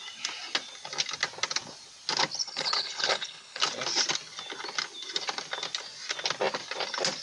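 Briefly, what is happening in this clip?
A screwdriver prying at the plastic trim around a Chery Tiggo's interior rear door handle, working it off its retaining clips: an irregular run of small plastic clicks, scrapes and knocks.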